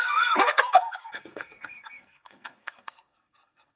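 Laughter and giggling, loudest in the first second with a high, wavering laugh, then breaking into scattered giggles that fade out near the end.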